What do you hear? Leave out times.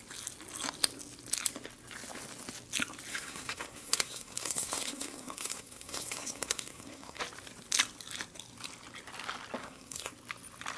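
Close-miked crunching and chewing of crispy garlic fried chicken, with sharp, irregular crunches of the crispy coating throughout.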